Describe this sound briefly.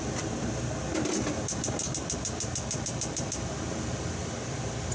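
Gas stove burner hissing steadily under a frying pan.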